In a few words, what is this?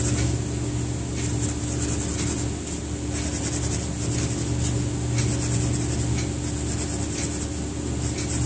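pencil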